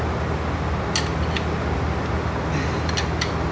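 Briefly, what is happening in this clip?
Scattered metallic clicks and clinks of a wrench working the rocker-arm shaft bolts on a 1986 Toyota pickup's cylinder head, over a steady low hum.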